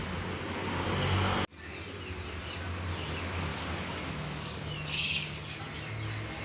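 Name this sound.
cat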